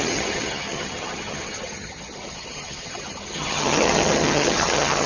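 Small sea waves breaking and washing up a pebble beach, swelling twice a few seconds apart.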